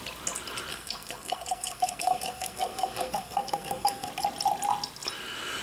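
Whiskey poured from a bottle into a tulip-shaped tasting glass: a fast run of small glugs with a faint tone that rises slightly as the glass fills, stopping about five seconds in.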